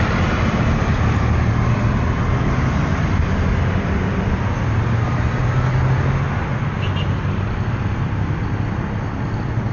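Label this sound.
road traffic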